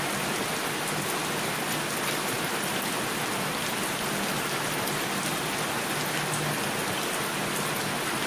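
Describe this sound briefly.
Steady rain falling, an even hiss with scattered sharp drop ticks.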